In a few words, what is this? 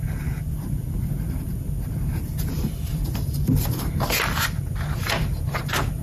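pencil on paper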